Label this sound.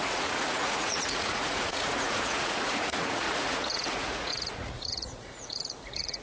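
outdoor ambience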